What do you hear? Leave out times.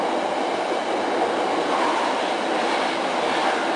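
Steady rolling noise of a passenger coach's wheels on the rails, heard from inside the coach at speed.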